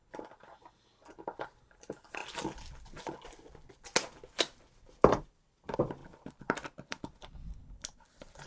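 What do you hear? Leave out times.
Baseball card packs being torn open and handled: irregular tearing and crinkling of pack wrappers, with sharp clicks and taps of cards and boxes on the table.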